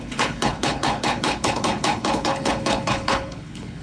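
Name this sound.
metal cookware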